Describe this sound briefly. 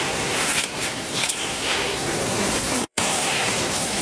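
Steady, loud hissing run of automated tray-filling and seeding machinery.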